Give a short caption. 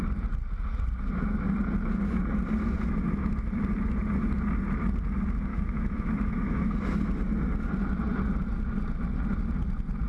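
Steady rush of wind over the GoPro's microphone, mixed with tyre noise on asphalt, from a mountain bike rolling fast downhill.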